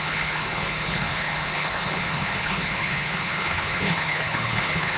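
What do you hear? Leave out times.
Makita RC200DZ cordless robot vacuum cleaner running across a hard tile floor: a steady whir of its suction fan and drive motors with a high whine over it.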